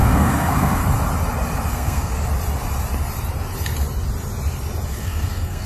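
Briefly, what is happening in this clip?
Aerosol spray paint can from a new can spraying blue paint onto a lawn tractor side panel.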